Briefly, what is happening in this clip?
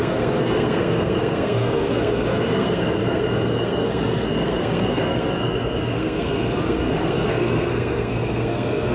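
New York City subway trains moving in an underground station: a steady rumble of wheels on rail.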